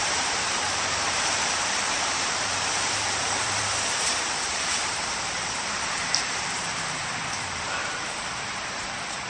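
A steady, even hiss of background noise with a faint low hum underneath, easing slightly after about seven seconds.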